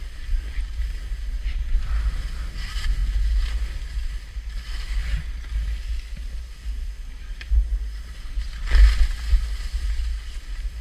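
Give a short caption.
Skis hissing and scraping over packed, bumpy snow, swelling at each turn, with wind rumbling on the microphone throughout.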